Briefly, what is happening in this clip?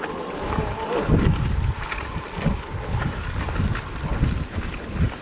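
Wind buffeting an action camera's microphone in gusting low rumbles while a mountain bike rolls over rough, grassy singletrack, with scattered clicks and rattles from the bike over the bumps.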